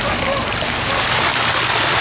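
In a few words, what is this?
flowing water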